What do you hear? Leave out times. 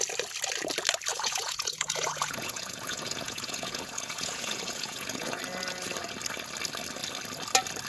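Water pouring from a pipe and splashing over stones into a shallow stream, a steady rushing trickle.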